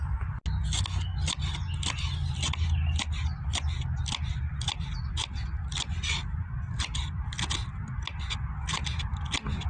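Kitchen knife slicing green chili peppers on a wooden chopping board: a steady run of crisp cuts, about three a second, over a low steady hum.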